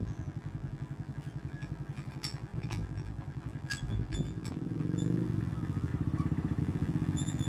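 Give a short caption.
Motorcycle and auto-rickshaw engines idling in a steady low rumble at a closed railway level crossing. Scattered sharp metallic clicks and clanks come from the hand-cranked gate winch being worked.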